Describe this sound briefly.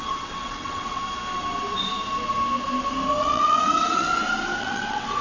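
CAF-built Rome Metro Line A train pulling out of the platform.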